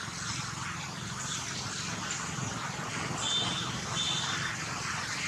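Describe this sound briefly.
Outdoor forest ambience.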